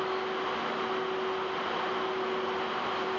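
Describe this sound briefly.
EF81 electric locomotive standing with its onboard equipment running: a steady droning hum with one clear pitch over a constant wash of noise, a lower tone fading in and out.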